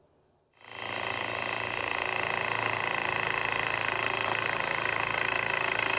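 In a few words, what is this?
rock saw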